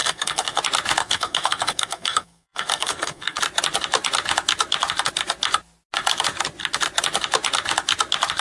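Computer keyboard typing clicks, a rapid run of keystrokes broken by two short pauses, about two and a half and about five and a half seconds in.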